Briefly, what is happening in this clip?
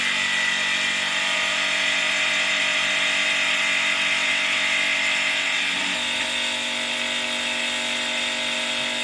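Hytorc electric hydraulic torque-wrench pump running steadily under its pendant's run button, pumping oil pressure up to the gauges.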